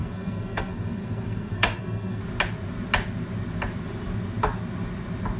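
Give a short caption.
Kitchen range hood fan running with a steady low hum, over scattered clicks and knocks of a knife on a wooden cutting board.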